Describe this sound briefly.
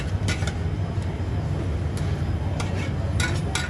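Metal wok ladle scraping and clinking against a carbon-steel wok as fried Hokkien mee is scooped out onto plates: about ten sharp, irregular clinks. Underneath is a steady low rumble.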